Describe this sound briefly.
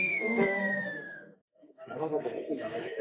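A pelota ball being played in a frontón rally: irregular sharp smacks as the ball is struck by hand and hits the wall and the floor, with players' voices underneath.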